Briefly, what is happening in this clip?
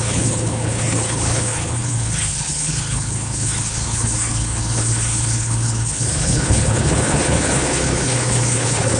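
Pressure washer's small engine running steadily.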